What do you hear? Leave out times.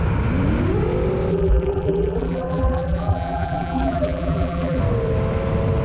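FPV quadcopter's brushless motors and 5-inch propellers whining, the pitch rising and falling with the throttle.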